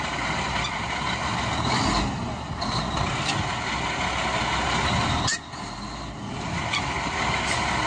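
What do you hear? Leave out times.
Diesel engine of a semi-truck tractor unit running hard under throttle while the truck is stuck in mud, with a steady whine on top.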